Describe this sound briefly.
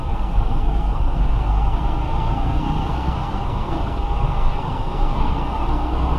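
A motorcycle riding in road traffic, heard from an action camera on the bike or rider: a steady low wind rumble on the microphone, with engine and traffic noise.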